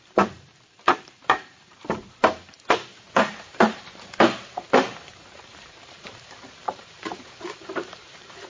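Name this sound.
wood chopping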